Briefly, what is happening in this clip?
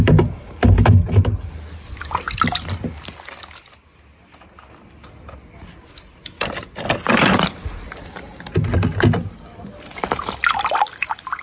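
Water sloshing and splashing in short, irregular bursts with quiet gaps between them, a few louder than the rest, as small toy cars are dipped and moved about in it.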